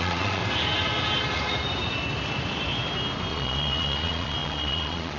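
Road traffic: motor vehicle engines running steadily with a low hum. A thin high whine holds for a few seconds in the middle.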